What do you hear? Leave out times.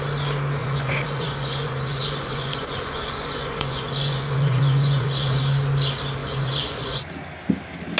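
Potatoes being cut by hand with a kitchen knife over a plastic bowl, with birds chirping faintly and a steady low hum behind.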